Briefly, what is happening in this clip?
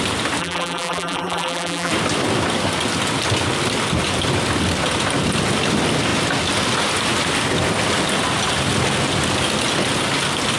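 Steady rain falling in a thunderstorm.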